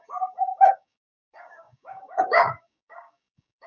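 A dog barking in a series of short barks, about four in quick succession at the start and the loudest about two and a half seconds in, heard over a video call.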